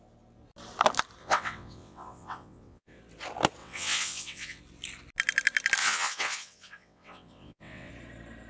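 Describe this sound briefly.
Car tyres rolling over and crushing plastic toys and other small objects, one after another: a string of loud crunching and cracking bursts with quieter gaps between them.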